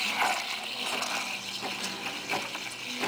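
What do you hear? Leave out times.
Steam wand of a DeLonghi Magnifica Rapid 3300 espresso machine frothing milk in a stainless steel pitcher.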